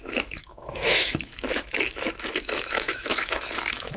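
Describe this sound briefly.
Close-miked eating sounds: crunching and chewing mouthfuls of sauced fried chicken and black bean noodles in a dense, irregular stream of crunches and wet mouth sounds.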